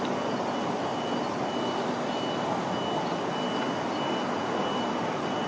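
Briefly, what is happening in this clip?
Steady, distant city traffic hum.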